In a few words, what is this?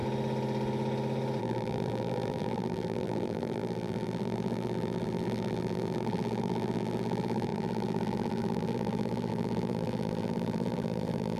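truck engine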